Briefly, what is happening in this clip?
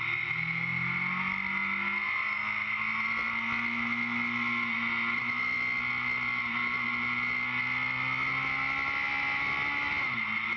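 Kawasaki Z750's inline-four engine at track speed, heard close beside the engine over steady wind and road noise.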